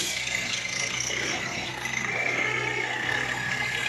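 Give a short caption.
Diesel engine of a CAT backhoe loader running steadily close by while its bucket arm swings.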